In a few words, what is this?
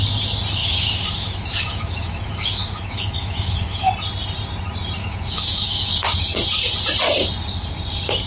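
insects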